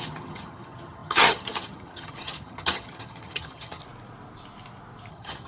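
Dry fallen leaves crunching and rustling under a cat as it pounces and paws about among them, with a few sharp crackles, the loudest about one and a half seconds in.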